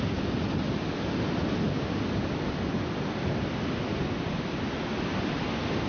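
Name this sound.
surf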